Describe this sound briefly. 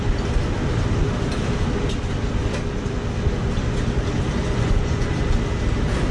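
Loud city street-stall ambience with no speech.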